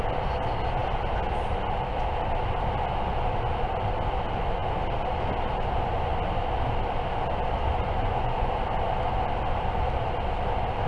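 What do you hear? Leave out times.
Cabin noise of a JR 681 series electric limited-express train running steadily on the line, heard from inside a passenger car: an even rumble and rushing of wheels on rail, without a break.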